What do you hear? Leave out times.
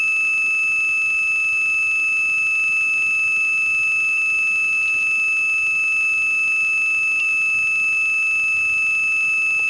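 Heart monitor's continuous flatline tone: one steady high beep held without a break, the sign that the heart has stopped (asystole).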